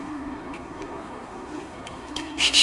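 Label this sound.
sandpaper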